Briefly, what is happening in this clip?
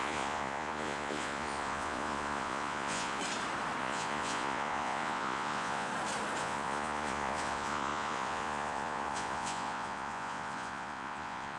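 Passenger coaches of a train rolling across a steel truss bridge: a steady loud rumble with wheels clicking over rail joints.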